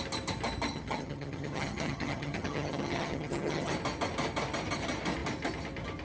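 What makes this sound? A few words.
excavator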